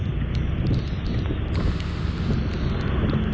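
Wind buffeting the action camera's microphone on a moving automatic scooter, with the scooter's engine humming steadily underneath and a few faint ticks.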